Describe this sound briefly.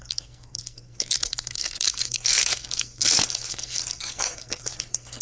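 Foil trading-card pack wrappers being torn open and crinkled by hand, in three spells of tearing and rustling.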